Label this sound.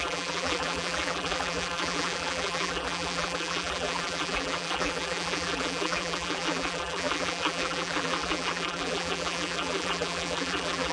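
tractor engine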